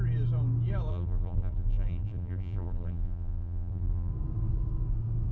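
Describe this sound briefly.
Car cabin noise while driving: a steady low rumble of engine and tyres on the road.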